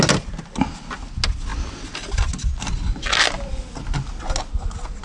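Scattered clicks and knocks of interior plastic trim being pried loose with a trim tool, with a louder knock just after the start and a short scraping rasp about three seconds in.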